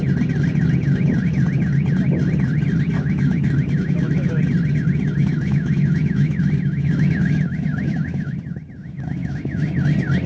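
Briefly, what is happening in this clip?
A Chevy V8 swapped into an old Datsun Z, heard at its dual exhaust.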